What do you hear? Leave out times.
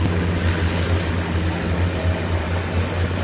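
Diesel multiple unit of two coupled railcar sets passing, its engines giving a steady low drone that swells as it comes by and eases off as it draws away.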